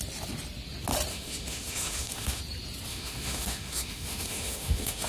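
Sweet potato leaves being picked by hand: about five short, sharp snaps of stems breaking, spread through a quiet background, with light rustling of the vines.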